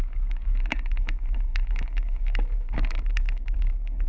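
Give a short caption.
Bicycle riding on a wet paved path: wind rumbling steadily on the handlebar camera's microphone over the hiss of the tyres on wet pavement, with frequent short clicks and knocks as the bike and camera mount rattle over the surface.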